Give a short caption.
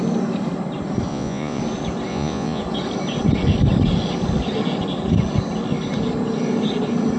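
Riverside ambience of insects chirping steadily, over a faint low steady hum.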